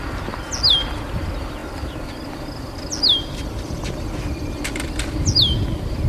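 A bird calling three times, each call a short high whistle that slides down in pitch, about every two and a half seconds, over a low steady background rumble.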